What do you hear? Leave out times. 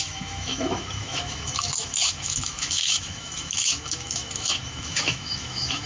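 A person chewing and eating Korean instant ramen noodles up close, with irregular wet mouth clicks.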